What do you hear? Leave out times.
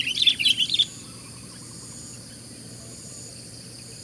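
Sooty-headed bulbuls calling in bursts of rapid, chattering notes.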